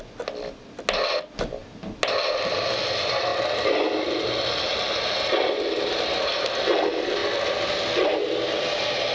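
Lionel model steam locomotive running on the layout's track, a steady hissing clatter of wheels and motor. It cuts in and out with a few sharp clicks in the first two seconds, then runs steadily and drops away sharply about a second before the end.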